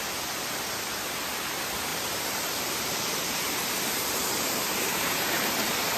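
Steady rushing roar of a large waterfall, an even noise with no rhythm, cutting in abruptly a moment in.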